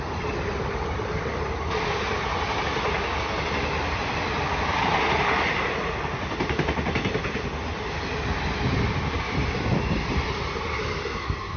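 Indian Railways ICF passenger coaches running past at speed: a steady rumble with the wheels clattering rhythmically over the rail joints. The noise drops away near the end as the last coach goes by.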